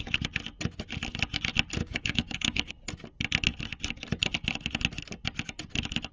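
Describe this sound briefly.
Keyboard typing.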